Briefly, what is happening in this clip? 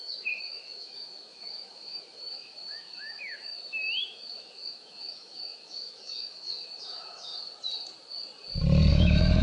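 Wild nature ambience: an insect's steady pulsing high trill with scattered bird chirps.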